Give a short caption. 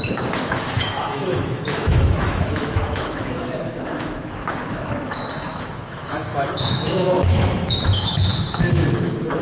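Table tennis play.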